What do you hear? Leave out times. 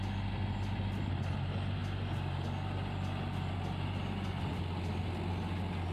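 John Deere tractor's diesel engine running steadily under load as it pulls a rotary tiller through wet paddy soil, its pitch shifting slightly now and then.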